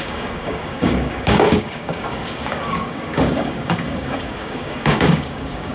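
Partly filled plastic bottle flipped and knocking down onto the table top, twice: once about a second in and again about four and a half seconds in, with softer thuds of the bottle being handled in between.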